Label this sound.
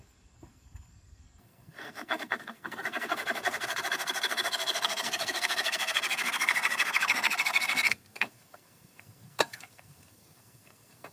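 hand saw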